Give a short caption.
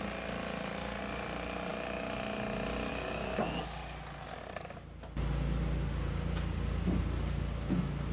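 Electric fillet knife running steadily as it cuts a fillet off a bowfin, a motor whine with a slight waver in pitch.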